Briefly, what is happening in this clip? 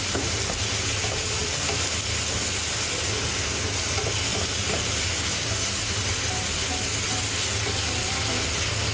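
Diced red onion and tomato sizzling in a nonstick frying pan as they are stir-fried with a wooden spatula: a steady frying hiss, with a steady low hum underneath.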